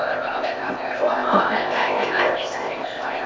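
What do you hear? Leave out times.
Chatter of many people talking at once, overlapping voices in a large meeting room.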